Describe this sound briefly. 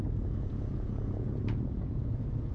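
Steady low drone of an idling boat engine.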